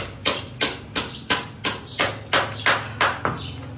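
Farrier's hammer striking in a steady run of sharp, ringing blows, about three a second, while shoeing a horse.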